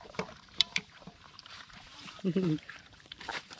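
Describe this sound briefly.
Hands kneading a squid head in marinade in a metal wok: wet squelches and small clicks against the pan.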